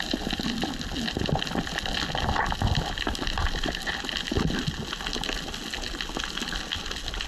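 Underwater ambience over a coral reef: a steady scatter of faint clicks and crackles, with a few soft low knocks, the strongest about four and a half seconds in.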